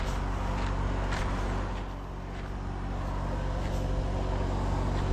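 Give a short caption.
Steady footsteps walking over a concrete path and driveway, over the steady low hum of a vehicle engine running.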